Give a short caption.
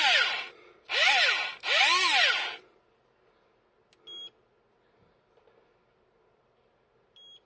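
Shimano Force Master 800 electric fishing reel's motor whining as it spins the spool, running unloaded.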